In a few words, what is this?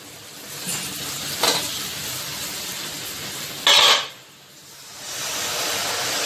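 frying oil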